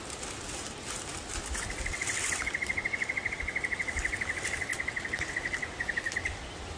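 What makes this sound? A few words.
animal call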